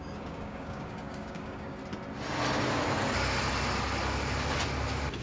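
Military truck's engine and road noise, growing much louder about two and a half seconds in to a loud, deep rumble with a hiss over it, then easing off near the end.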